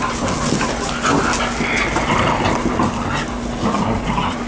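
Several dogs play-fighting, with short irregular dog vocal sounds and the scuffle of bodies and paws.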